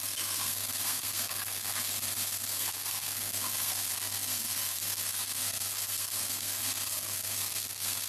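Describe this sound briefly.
Bean sprouts, cabbage, carrot and ham sizzling in a hot frying pan while being stirred and tossed with wooden cooking chopsticks: a steady sizzle.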